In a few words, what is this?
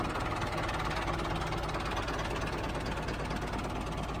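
tractor engine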